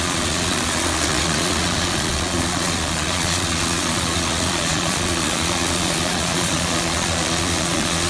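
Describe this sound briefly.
Daily Air Dornier 228 twin-turboprop commuter plane with its two Garrett TPE331 engines running steadily on the ground, a loud even drone of engines and propellers with a thin high whine over it.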